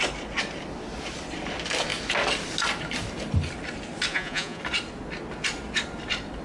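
Scattered small clicks and knocks of a Beachtek DXA-MICRO-PRO XLR adapter and a camera being handled and mounted together. One sharper knock comes about two seconds in.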